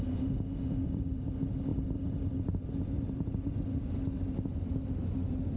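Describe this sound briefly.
BMW R1200GS flat-twin engine running steadily at cruising speed, with road and wind noise over the bike-mounted microphone.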